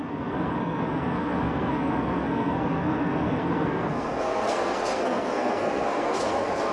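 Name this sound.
room ambience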